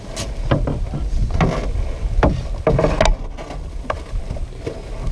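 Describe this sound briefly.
Knocks and thumps on an aluminium canoe hull as a person stands up and climbs out of the bow, with a wooden paddle knocking against the boat.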